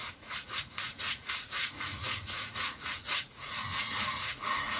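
Boar-bristle shaving brush working lather over a stubbled face: faint, quick swishing strokes, several a second, less regular in the last second or two.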